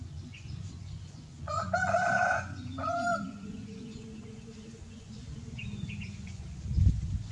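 A rooster crowing: a longer pitched call about one and a half seconds in, then a shorter second note just after. A dull low thump near the end.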